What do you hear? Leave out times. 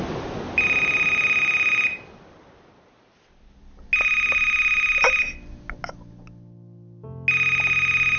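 Telephone ringing unanswered.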